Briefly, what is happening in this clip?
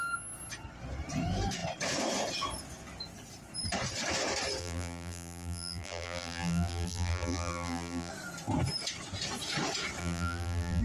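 Diesel Peterbilt 320 side-loader garbage truck's automated arm picking up and dumping a wheeled trash cart.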